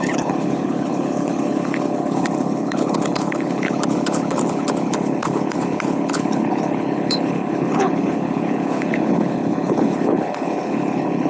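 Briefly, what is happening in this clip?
A small engine running steadily at an even speed, with scattered sharp clicks and knocks.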